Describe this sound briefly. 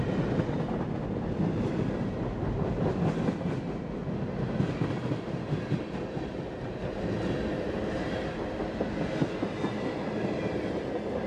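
Canadian Pacific mixed freight train passing close by: a steady rumble of freight cars' steel wheels on the rails with a rhythmic clickety-clack.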